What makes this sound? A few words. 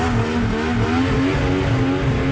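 snowmobile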